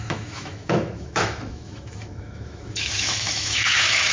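A duck egg tapped twice, sharply, on the rim of a frying pan to crack it. About three seconds in it drops into hot bacon fat and starts sizzling, louder near the end.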